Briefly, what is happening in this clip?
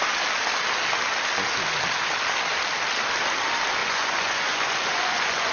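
Large audience applauding steadily, a dense even wash of clapping.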